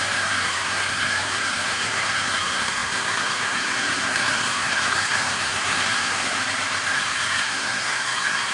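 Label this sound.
motorcycle engine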